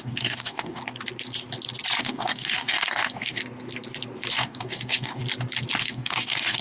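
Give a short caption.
Foil wrapper of a 2018 Topps Tier One baseball card pack being torn and peeled open by hand, with irregular crinkling and crackling in uneven clusters. A faint steady hum runs underneath.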